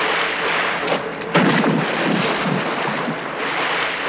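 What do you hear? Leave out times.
Sea water splashing and churning as a gray whale moves at the surface beside a boat.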